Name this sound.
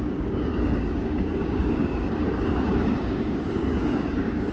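train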